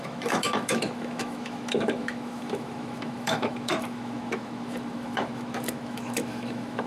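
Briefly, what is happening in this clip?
Scattered clicks and knocks of a coil-over rear shock absorber and hand tools bumping against the motorcycle's frame and fittings as the shock is worked into place, over a steady low hum.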